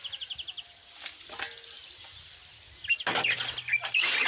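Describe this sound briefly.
Small birds chirping and trilling repeatedly.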